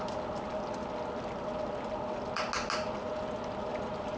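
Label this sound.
spoon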